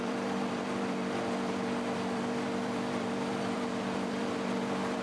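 Bingsu snowflake ice machine running with a steady hum, its chilled roller turning as flakes of the frozen mix start coming off it.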